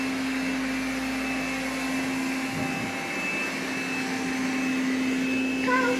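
Small battery-powered stick vacuum running steadily while being pushed over carpet: a steady motor hum with a constant high whine above it.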